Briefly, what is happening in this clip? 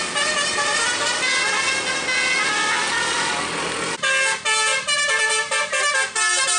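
Tour bus's multi-tone 'telolet basuri' horn playing a tune of quick stepping notes.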